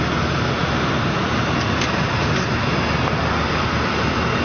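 Aircraft engines running steadily, heard from inside the cabin of a Coast Guard search plane as a constant drone with a low rumble.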